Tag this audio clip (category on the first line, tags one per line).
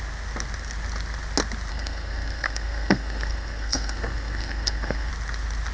Soundscapes > Nature
field-recording
natural-soundscape
nature
raspberry-pi
soundscape